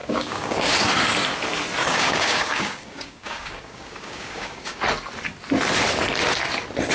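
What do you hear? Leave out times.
Fabric of a Snugpak Special Forces bivvy bag rustling in irregular swishes as it is smoothed and gathered by hand.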